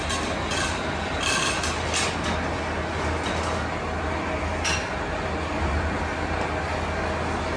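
Factory machinery running with a steady low hum, with a few sharp clinks and knocks over the top.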